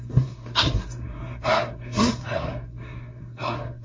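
A man breathing hard in short, sharp breaths and gasps, about five in all, in pain from the burn of an extremely hot chili-pepper chip.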